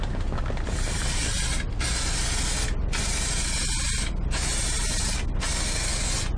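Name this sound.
aerosol can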